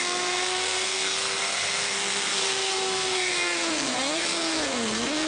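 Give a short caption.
Race car engine heard from inside the open cockpit, running hard at high revs under wind and road noise.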